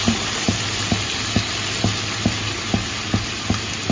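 A creamy sauce with chunks of potato, carrot and sausage simmering in a nonstick frying pan: a steady sizzle with small bubble pops, two or three a second.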